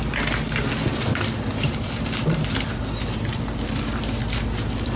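Bathwater dripping and lightly splashing in a tub as a wet kitten is held up over it: scattered small drips and splashes, irregular, over a faint low hum.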